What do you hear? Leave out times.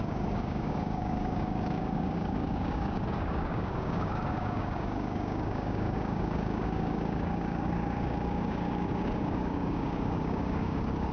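Go-kart engine running at racing speed from the driver's seat, its note rising and falling again and again, over a steady low rumble.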